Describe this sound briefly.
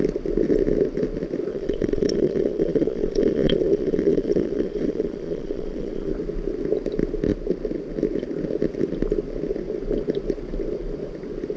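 Steady, muffled water noise with scattered small clicks and drips, a few of them sharper.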